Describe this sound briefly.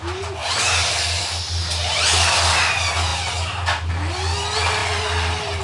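Children making racing-car engine noises with their voices: long rising-and-falling 'vroom' hums over a steady low buzz.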